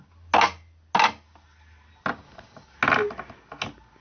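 Sharp taps and knocks against a wooden shelf, roughly one or two a second, with a quick flurry of them about two and a half seconds in.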